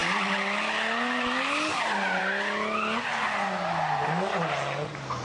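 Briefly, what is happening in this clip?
Drift cars, a Mazda MX-5 among them, sliding through a hairpin with tyres squealing. Their engines are revved hard, the pitch swinging up and down again and again as the throttle is worked through the slide.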